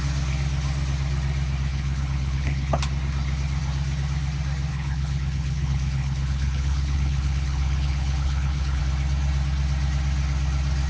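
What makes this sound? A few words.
truck engine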